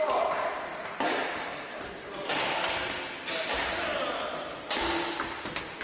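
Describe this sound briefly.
Badminton rackets striking a shuttlecock in a rally.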